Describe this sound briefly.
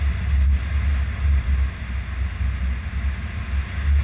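Airflow buffeting an action camera's microphone in flight under a tandem paraglider.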